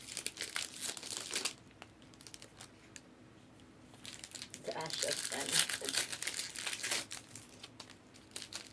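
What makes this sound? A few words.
card pack wrapper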